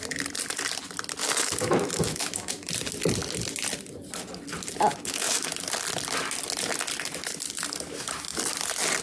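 Foil Pokémon booster pack wrapper crinkling and tearing as it is opened by hand, a steady dense crackle of sharp crinkles.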